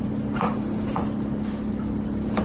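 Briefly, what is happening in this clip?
Kitchen knife slicing king oyster mushrooms into strips on a plastic cutting board: about seven sharp knocks of the blade meeting the board, irregularly spaced.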